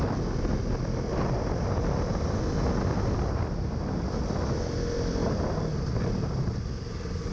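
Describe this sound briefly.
Single-cylinder engine of a KTM RC sport bike heard from the rider's seat, pitch rising and falling as it accelerates, changes gear and eases off along the road.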